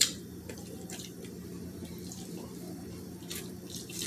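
Close-up eating sounds: scattered wet lip smacks and chewing clicks as barbecue ribs and fried chicken are eaten, the sharpest just after the start. A faint steady hum lies under them.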